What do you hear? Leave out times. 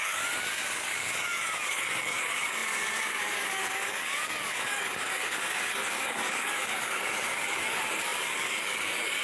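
Electric chainsaw cutting into a solid elm root, running without pause, its motor pitch dipping and rising over and over as the blade loads up in the wood and frees again. It is cutting out a marked rectangular opening in the root.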